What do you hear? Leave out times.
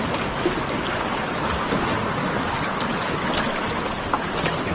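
Choppy sea water sloshing and slapping against the hull of a moving sea kayak, with scattered splashes from the paddle.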